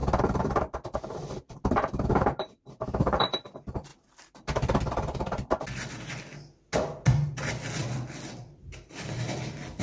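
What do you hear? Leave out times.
Stone pestle pounding and grinding biscuits in a stone mortar, crunching them into crumbs.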